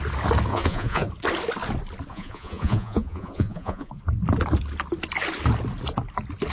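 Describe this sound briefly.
Water slapping and lapping against the hull of a drifting jet ski, with wind gusting unevenly on the microphone.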